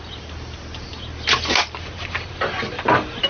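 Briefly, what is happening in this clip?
Wooden knocks and clicks as a 2x4 is handled on a sliding compound miter saw.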